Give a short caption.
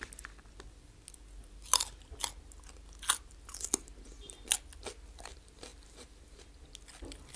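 Close-miked mouth eating sounds: steady chewing with many sharp, crunchy bites.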